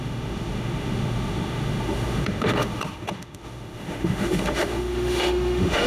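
Hard plastic sun cover being pressed onto a Lowrance fish finder: three sharp plastic clicks in quick succession about halfway through, then a couple of lighter knocks, over a faint steady hum.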